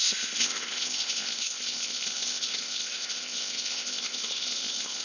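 Kitchen faucet running steadily into a stainless steel sink, left on so the hot water can come through.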